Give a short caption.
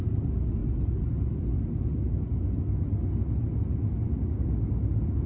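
Cabin noise of an Airbus A350-1000 taking off, heard from inside the cabin: its Rolls-Royce Trent XWB engines at takeoff thrust and the roll down the runway make a loud, steady, deep rumble through the takeoff run and lift-off.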